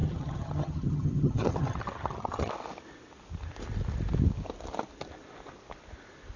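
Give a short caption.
Irregular footsteps on a dirt and gravel trail.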